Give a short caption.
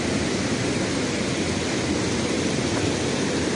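River rapids rushing over rock slabs.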